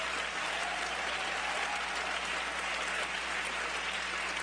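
Large audience applauding steadily, with laughter mixed in.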